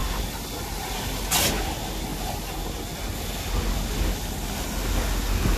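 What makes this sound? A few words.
engine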